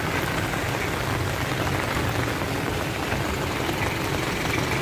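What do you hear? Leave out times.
Steady hiss of rain and of cars and motorbikes running and passing on a wet road.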